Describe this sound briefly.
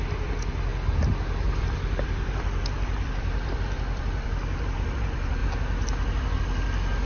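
Steady low rumble of a Mercedes-Benz E550's V8 engine idling, heard from behind the car near its exhaust tips.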